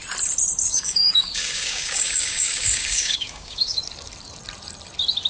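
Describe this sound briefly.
Small birds chirping and trilling in quick, high repeated calls.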